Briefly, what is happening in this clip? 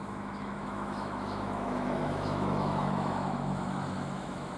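A car driving past on the road.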